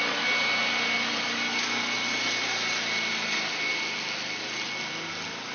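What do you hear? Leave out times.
Push lawn mower engine running steadily, with a steady high whine over it.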